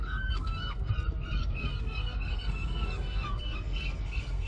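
A flock of gulls calling: many short, overlapping, rising-and-falling cries that continue throughout, over a steady low rumble.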